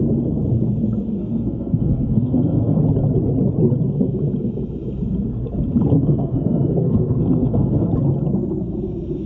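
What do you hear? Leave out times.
Scuba diver breathing through a regulator underwater.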